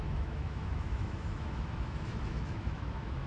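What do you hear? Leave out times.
Steady outdoor background noise, a low rumble that flutters constantly, with no distinct event standing out.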